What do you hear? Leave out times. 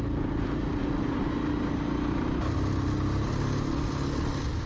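Motorcycle engine running steadily while riding, under a constant rushing noise with no revving.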